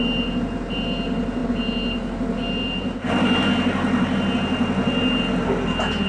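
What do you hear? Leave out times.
Forklift reversing alarm beeping steadily over the forklift's running engine as it pushes the tank backwards.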